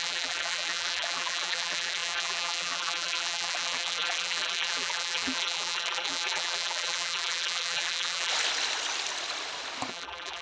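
A small brook rushing and babbling, getting louder until about seven seconds in and then fading near the end, with a few faint knocks.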